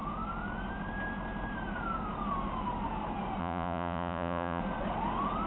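Emergency vehicle siren on a slow wail: the pitch rises over about a second and a half, falls slowly for several seconds, then starts rising again near the end, over a steady low hum.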